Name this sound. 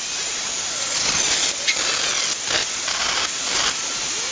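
power drill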